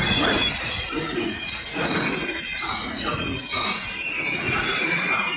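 Curtain-sided freight wagons rolling steadily past on the track, their wheels giving a continuous high-pitched squeal over the rumble of the train.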